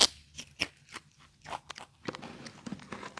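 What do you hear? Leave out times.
Baby macaque biting and chewing crispy snack crackers: irregular crisp crunches.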